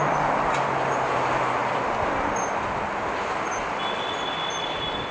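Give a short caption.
Steady rush of wind and road traffic heard while riding a bicycle in town.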